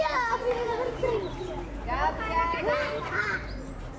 Kids & Teachers at the public park.
Recorded with a SONY IC RECORDER ICD-PX440
Serra De Conti AN, Italy, 26 May 2018